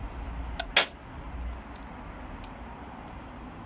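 Handling noise while ketchup is put on a burger bun: a small click, then a sharp click about a second in, over a faint low rumble that dies away, then only faint background hiss.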